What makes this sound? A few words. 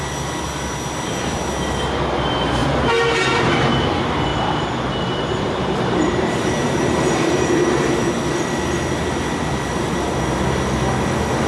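background noise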